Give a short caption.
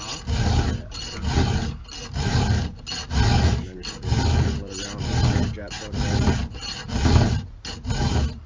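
Chainsaw chain being sharpened by hand with a round file.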